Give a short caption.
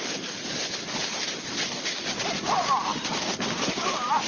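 A sled sliding down a snowy hill: a loud, continuous scraping hiss of the sled over crusty snow and grass, mixed with wind rushing past the microphone.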